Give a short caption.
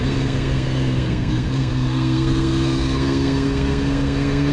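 Zamco motorcycle engine running under way, its revs stepping up and down with gear changes.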